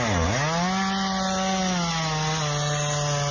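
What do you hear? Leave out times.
A motor running at high speed, its pitch dropping sharply and recovering several times as if under load.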